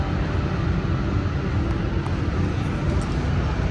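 Steady low rumble with a faint hiss and no distinct events: the background noise of a large store, picked up by a handheld camera moving down an aisle.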